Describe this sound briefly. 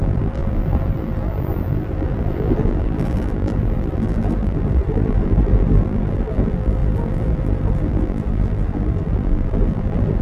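Running noise inside a Keikyu 2100-series electric train at speed: a steady rumble of wheels on rails with faint steady tones.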